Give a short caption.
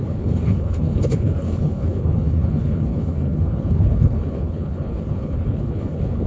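Steady road and engine rumble of a car being driven, heard from inside the cabin, with a few light knocks.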